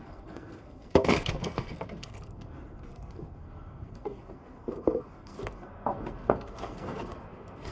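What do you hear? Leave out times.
Weathered wood boards and plywood being handled, dragged and dropped onto a debris pile: irregular knocks, clatter and scraping.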